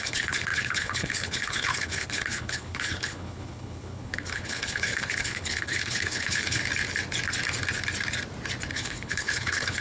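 A stick stirring paint in a small cup, scraping against the cup's sides and bottom in quick, faint, repeated strokes, with short pauses about three and a half and eight and a half seconds in.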